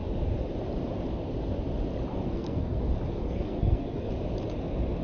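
Steady wind rumbling on the microphone over the wash of waves against the jetty rocks.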